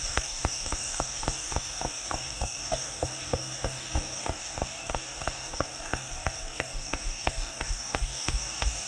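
Electroacoustic improvised soundscape: a steady train of sharp clicks, about six a second, over a low electrical hum and a high hiss.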